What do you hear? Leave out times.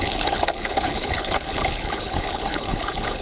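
Mountain bike descending a rough dirt track: steady wind rush on a bike-mounted camera's microphone, with the frame and knobby tyres rattling over the ground.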